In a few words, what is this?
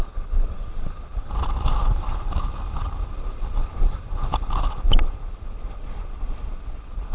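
wind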